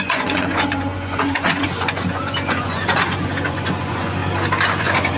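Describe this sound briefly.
JCB 3DX backhoe loader's diesel engine running steadily.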